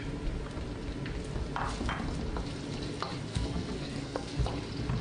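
Crushed garlic sizzling and frying in hot oil in a stainless steel wok. It is stirred with a wooden spatula, giving scattered short clicks and scrapes against the pan over the steady sizzle.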